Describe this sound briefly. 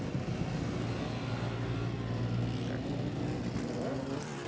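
Several motorcycle engines, dirt bikes and a sport bike, revving and running past together in a dense, overlapping engine noise.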